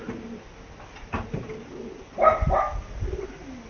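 Domestic pigeons cooing faintly in short calls, one falling in pitch near the end, with a soft knock or two.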